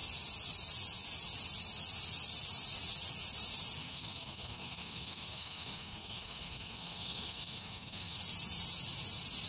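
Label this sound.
insects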